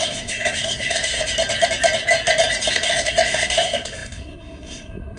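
Spoon stirring coffee in a cup, clinking rapidly against the sides with a ringing note, then stopping about four seconds in.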